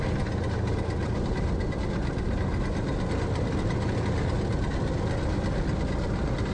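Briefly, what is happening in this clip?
Tractor engine running steadily while working a trailed winged reaper through standing grain, the sickle bar cutting and the rotating sweep arms turning, with a steady low engine drone that never lets up.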